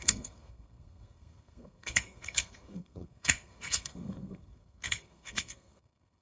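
Green toy crocodile clicking and clacking as a cat bats at it with its paw: four groups of two or three sharp clicks, about one group every second and a half.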